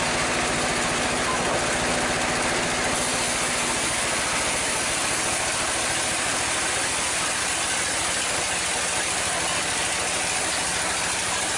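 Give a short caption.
Powered sawmill saw running and cutting lengthwise through a mahogany log as it is pushed through by hand: a loud, steady mechanical noise with a constant hum underneath.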